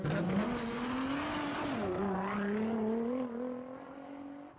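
Car engine revving with tyre squeal: the engine note climbs in the first second, drops about two seconds in, then holds steady and fades out near the end.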